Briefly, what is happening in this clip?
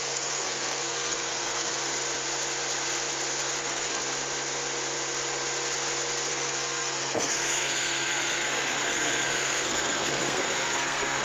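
A boat's motor running steadily at cruising speed, a constant engine hum under the rush of water and wind.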